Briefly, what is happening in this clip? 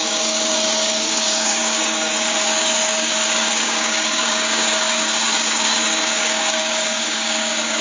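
Surface grinder running, its wheel skimming the worn face of an aluminium hydraulic gear pump housing under a flood of coolant: a steady grinding hiss over a motor hum with several steady tones.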